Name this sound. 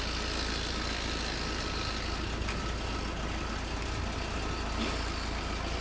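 engine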